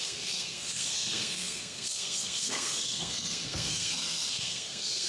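A choir making a hissing vocal effect with no sung notes, with a few sharp clicks and a low thud about three and a half seconds in.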